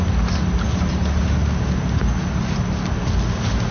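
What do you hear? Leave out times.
A steady, high-pitched insect drone over a low background rumble, with faint scattered ticks.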